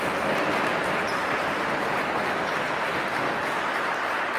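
Steady background din of a sports hall, an even rushing noise with faint voices mixed in.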